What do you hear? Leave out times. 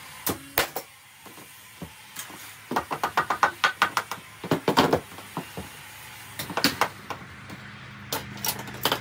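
Hammer blows on timber wall framing, nails being driven in quick runs of several strikes with short pauses between runs.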